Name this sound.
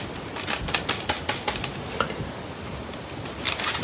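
paintbrush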